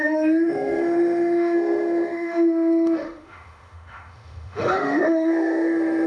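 Newfoundland dog howling: a long howl held on one steady note ends about halfway through. After a short pause, a second howl slides up in pitch and settles into another long, steady note.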